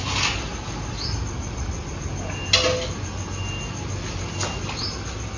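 Steady low background rumble, with a few faint clicks and two brief, high, rising chirps.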